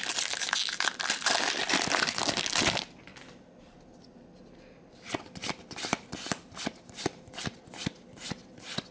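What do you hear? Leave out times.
A foil Magic.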